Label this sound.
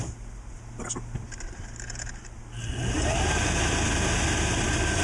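metal lathe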